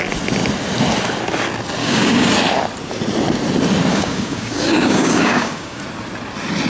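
Alpine snowboard edges carving across hard-packed snow: a scraping hiss that swells with each turn, several times, the loudest about two-thirds of the way through.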